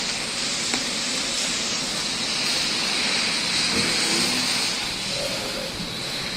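Steady hiss of distant street traffic on wet asphalt, with faint short tones about five and a half seconds in.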